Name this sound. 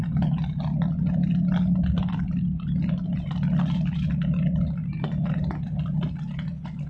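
engine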